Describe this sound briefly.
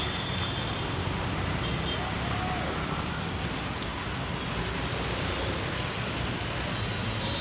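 Road traffic on a rain-wet street: engines running and tyres hissing on wet asphalt, with car horns sounding now and then.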